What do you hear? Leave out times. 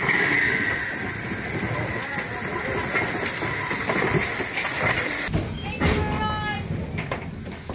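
A steam train running: rattling and clatter inside a vintage carriage with a steady tone. After a sudden change, the steam locomotive's steady hiss follows, with several high wavering squeals over it.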